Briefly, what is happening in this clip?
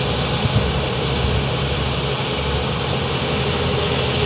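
Steady drone of heavy diesel machinery: a Tata Hitachi 470 hydraulic excavator working and a Volvo 460 mining tipper running while it is loaded.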